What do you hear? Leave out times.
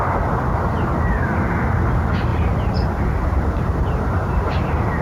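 Birds chirping faintly outdoors, with short high chirps and a few brief falling whistles scattered through, over a steady low background rumble.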